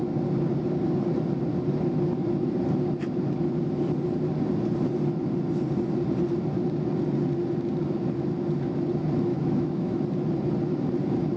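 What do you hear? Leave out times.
Steady in-flight cabin noise of a Boeing 767-300 airliner, heard inside the cabin: the even drone of its twin jet engines and the rushing airflow over the fuselage, with a steady low hum.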